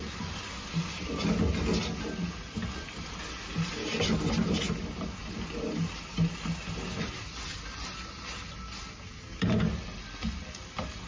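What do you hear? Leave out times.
Spaghetti with cabbage and vegetables sizzling in a hot frying pan on a gas burner as it is stirred and tossed with chopsticks, with scattered thumps of pan and utensils.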